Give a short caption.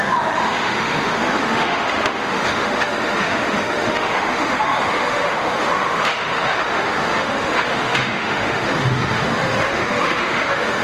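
Steady din of an indoor ice hockey game: voices calling out over a constant noisy rink background.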